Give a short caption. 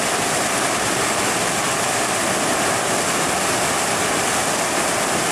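River dam at high water, floodwater pouring over it and churning in the whitewater below: a steady, even rushing of water.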